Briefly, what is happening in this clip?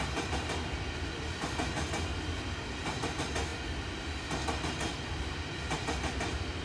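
Long freight train of hopper wagons rolling past at steady speed: a continuous low rumble with the regular clickety-clack of wheels over rail joints.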